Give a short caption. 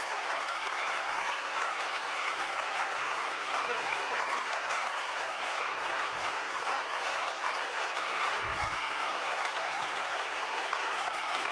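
Steady applause from a large standing assembly clapping together, with no break.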